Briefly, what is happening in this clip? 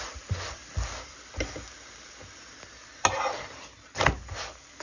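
Flatbread sizzling in oil in a nonstick frying pan, with a steady frying hiss. A metal spoon spreading the oil makes frequent light clicks and scrapes on the pan, with a few sharper knocks.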